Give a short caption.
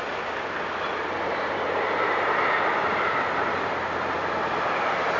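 Heavy trucks driving slowly past one after another, including a Volvo tractor unit and a MAN dump truck: diesel engines and tyres swelling and fading as each goes by.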